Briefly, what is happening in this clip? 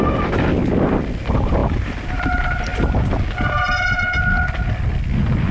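Mountain bike descending a loose dirt and gravel trail: a steady rumble of wind on the microphone and tyres over the dirt, with the bike rattling.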